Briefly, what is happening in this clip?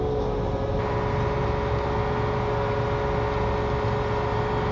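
John Deere 8270R tractor's six-cylinder diesel engine running steadily.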